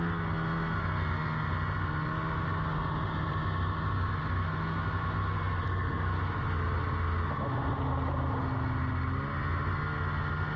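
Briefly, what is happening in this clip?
2001 Polaris RMK 700 snowmobile's two-stroke twin engine, which has no power valves, running at steady high revs as the sled is ridden.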